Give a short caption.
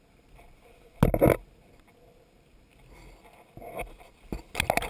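Paintball marker shots: sharp pops fired irregularly, some alone and some in quick groups of two or three.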